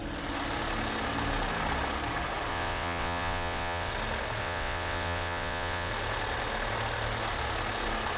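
Toyota Dyna truck's engine running steadily, a constant low rumble with a noisy wash over it.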